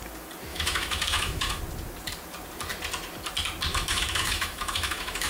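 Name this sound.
keyboard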